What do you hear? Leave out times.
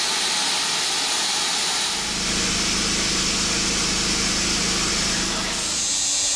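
Plasma cutter cutting steel plate: a steady hiss from the torch's arc and air stream over a steady hum, in several separate passes that start and stop abruptly.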